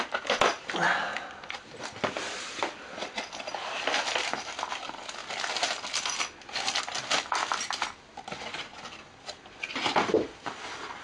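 A cardboard accessory box being opened and its contents handled: rustling cardboard and plastic bags, with clicks and clinks of small metal mounting parts and screws set down on cardboard. A few sharp clicks come about half a second in and a louder knock near the end.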